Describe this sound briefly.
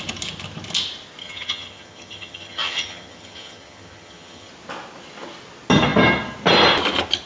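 Hand tools working metal bolts out of an aluminium camper door: a series of sharp clicks and metallic clinks.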